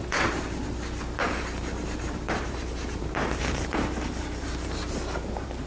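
Chalk writing on a blackboard: five sharp taps in the first four seconds, about a second apart, with faint scratching of the chalk between them, then only faint scratching.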